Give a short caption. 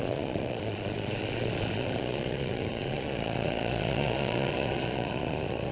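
Quad bike (ATV) engine running under way, heard from the machine itself, its note under a steady rush of noise.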